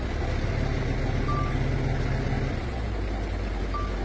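Heavy diesel engine of a recovery crane truck running steadily. Two short faint beeps sound, one about one and a half seconds in and one near the end.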